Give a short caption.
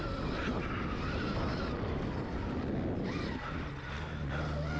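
Motocross bike engine heard from on the bike as it is ridden round the track, the pitch rising and falling with the throttle.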